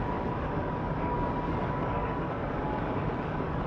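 Steady vehicle road and engine noise heard from inside the cabin while driving on an unpaved road, with a faint steady whine.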